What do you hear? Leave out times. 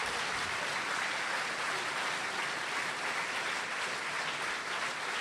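Audience applauding.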